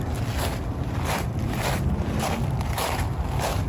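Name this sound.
footsteps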